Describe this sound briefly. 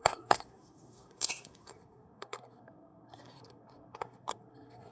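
Quick runs of sharp metallic taps on a miniature railroad rail as it is knocked sideways back into gauge, with a metal gauge bar clinking against the rails. After the runs come a few separate louder knocks.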